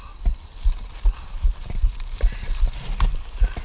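Mountain bike rolling over gravel and rough grass, heard from a camera mounted on the bike: irregular low thumps from the bumps and wind on the microphone, with light rattling clicks from the bike.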